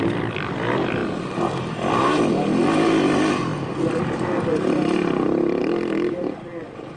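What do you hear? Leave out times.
Enduro motorcycle engine revving on a dirt track.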